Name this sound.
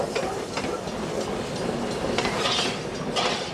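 steam train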